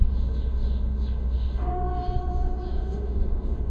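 A monastery church bell struck once almost two seconds in, ringing on with several clear overtones as it slowly fades, over a steady low rumble and short high chirps.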